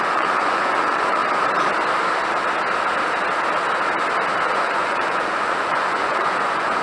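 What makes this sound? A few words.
rain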